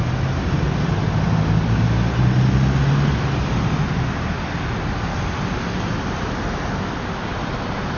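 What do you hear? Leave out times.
Road vehicle running close by: a steady rushing noise with a low engine hum.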